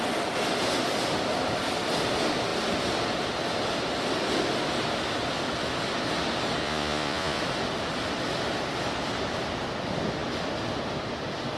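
São Paulo Metro trains running through an underground station and tunnel: a steady running noise of the trains on the rails that eases slightly near the end.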